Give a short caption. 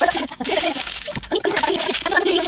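Children's voices chattering, with the crinkle of instant-noodle packets being torn and handled and a few light clicks and knocks.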